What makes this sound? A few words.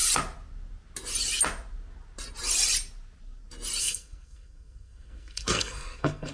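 honing steel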